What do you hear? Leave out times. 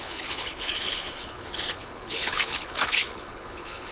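Paper covering and balsa of a model-plane wing rubbing and scraping on a cardboard work board as the excess paper is trimmed and handled.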